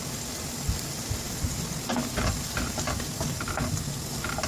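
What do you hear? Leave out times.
A wooden utensil stirring mushrooms and chicken in cream in a frying pan: irregular knocks and scrapes against the pan.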